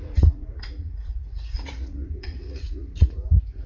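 A spoon scraping half-frozen casein protein ice cream off the side of a bowl and mixing it, with sharp knocks of the spoon against the bowl about half a second in and twice near the end.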